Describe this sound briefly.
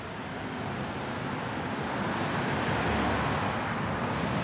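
Road traffic.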